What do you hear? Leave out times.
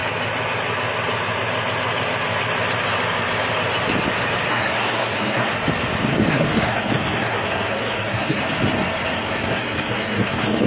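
1969 Plymouth Road Runner's 383 Magnum V8 idling steadily.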